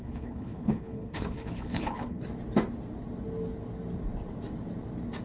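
Plastic credit cards being handled and slid into the slots of a card holder: a few faint clicks and scrapes in the first three seconds, the sharpest just before the three-second mark.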